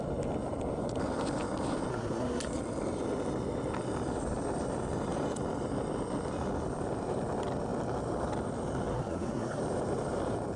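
Gas-fired foundry furnace burner running with a steady rushing noise, with the furnace at full heat for melting aluminium. A few faint ticks sound over it.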